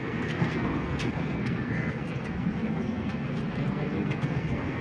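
Steady road traffic noise: a constant low engine rumble under a general hum, with scattered light clicks.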